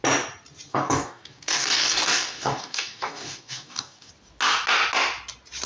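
A deck of oracle cards shuffled by hand: bursts of papery rustling and flicking, with a run of quick card flicks near the end.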